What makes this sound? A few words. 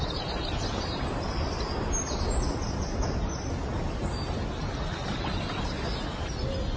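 bird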